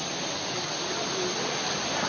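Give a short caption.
Rushing water of a rocky forest stream.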